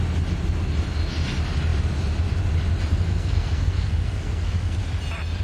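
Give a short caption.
Two Norfolk Southern diesel-electric locomotives rolling slowly past, their engines giving a steady deep rumble.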